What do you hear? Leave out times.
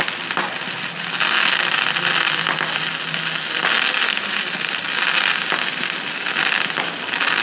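Distant fireworks: a crackling hiss that swells and fades in waves.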